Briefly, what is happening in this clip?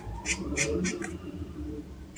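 Black felt-tip pen drawing on paper: faint, short scratching strokes in quick groups.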